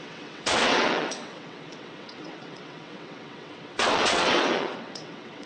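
Glock 9mm pistol fired, one shot about half a second in and another about three and a half seconds in, each loud report ringing off the walls of an indoor range.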